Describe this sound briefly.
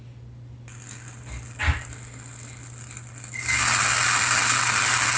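Homemade solid-state Tesla coil driven by an MJE13009 transistor, its plasma flame hissing loudly and steadily from the breakout wire, with a thin high whine in the hiss.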